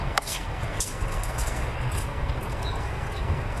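Steady outdoor background noise with a low hum, and a few faint, short high-pitched clicks or chirps.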